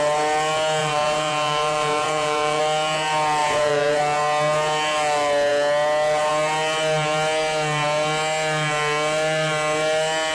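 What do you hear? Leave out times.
Yojimbo 300-watt electric finishing palm sander switched on.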